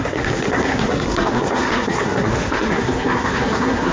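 Outdoor background noise in a pedestrian shopping street, with the faint footsteps of someone walking.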